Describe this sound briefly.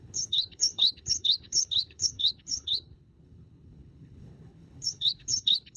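Cinereous tit (gelatik batu) singing.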